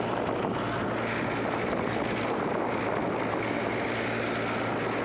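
Mahindra 575 tractor's four-cylinder diesel engine running steadily under load at working RPM while driving a 7-foot Maschio rotavator through the soil, heard from the driver's seat near the upright exhaust.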